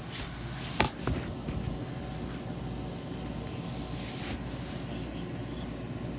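Phone handling noise: a sharp knock about a second in and a lighter one just after, as the phone is brought down to the floor, with brief rustles over a steady low hum.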